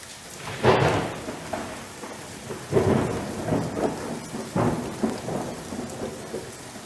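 Thunderstorm: steady rain with three rolls of thunder, the loudest about half a second in, the others about two and a half and four and a half seconds in.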